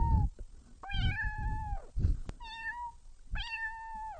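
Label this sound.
cat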